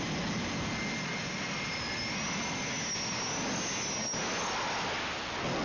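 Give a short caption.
Jet engines running on an aircraft carrier flight deck, with an EA-6B Prowler in the shots.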